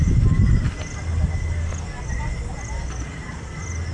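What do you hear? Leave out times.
Crickets or similar night insects chirping in the trees: regular high-pitched pulses with a steady high trill, over a low rumble that comes and goes.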